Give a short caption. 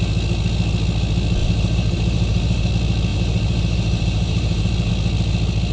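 Cold 6.6-litre LBZ Duramax V8 turbo diesel in a 2006 GMC pickup running steadily just after a cold start at well below zero.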